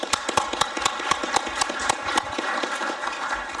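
Applause from the audience and panel: many hands clapping in a dense, steady patter.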